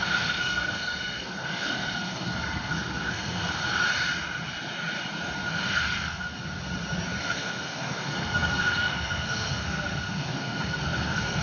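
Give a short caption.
Airbus A320's twin jet engines at taxi power.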